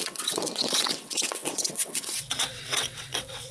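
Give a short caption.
Pencil scratching a line onto a concrete floor along an aluminium level.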